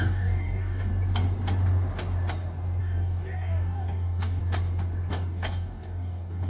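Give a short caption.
MBTA F40PH-3C diesel locomotive passing at speed.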